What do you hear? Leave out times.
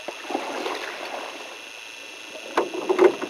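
Canoe paddles dipping and splashing in the water.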